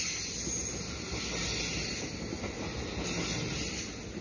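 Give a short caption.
Exo commuter train of an ALP45DP locomotive and Bombardier multilevel coaches running through the station without stopping.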